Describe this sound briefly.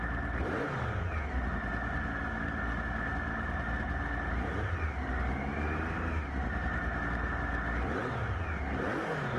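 Triumph Daytona 675R's inline three-cylinder engine idling.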